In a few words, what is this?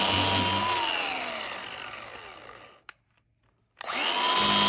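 power tool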